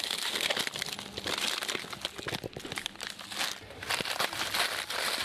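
Thin plastic food packaging crinkling and rustling as a hand handles and presses on bags, with many small crackles, coming and going in spells.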